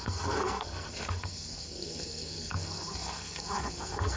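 Steady high chirring of insects, with scattered faint clicks and rustles from the crossbow being handled.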